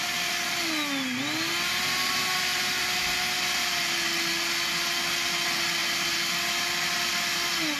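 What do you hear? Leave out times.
Ninja personal-size blender motor running at high speed, blending frozen mixed berries and spinach into a smoothie.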